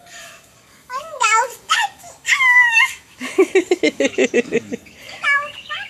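A cat meowing repeatedly: several short rising-and-falling meows in the first few seconds, then a fast stuttering run of calls.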